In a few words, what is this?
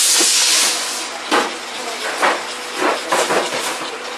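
pouring liquid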